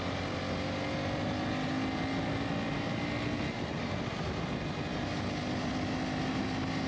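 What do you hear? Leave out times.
KTM Duke 125's single-cylinder four-stroke engine idling.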